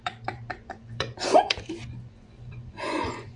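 A woman laughing in quick, breathy pulses, with two stronger breathy bursts about one and two and a half seconds in, over a steady low hum.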